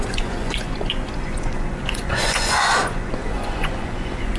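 Close-miked eating of sauced marrow bones: light clicks and taps of a metal spoon and bone pieces, with a louder, longer mouth sound about two and a half seconds in.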